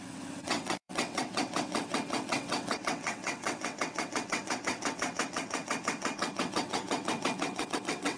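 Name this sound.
hydraulic breaker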